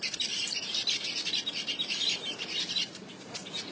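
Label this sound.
weaver bird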